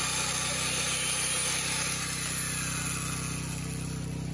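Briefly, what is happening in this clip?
Electric chain mortiser running and cutting a mortise into a timber beam: a steady motor drone under the hiss of the chain chewing through the wood.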